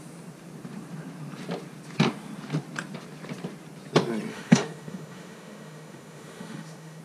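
A few short clicks and knocks from a motocross boot working the newly fitted gear lever of a Triumph Explorer XCA, the sharpest two about half a second apart near the middle.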